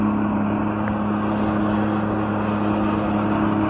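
Jet ski engine running at a steady throttle, a constant hum that does not change in pitch, pumping water up the hose to drive a flyboard.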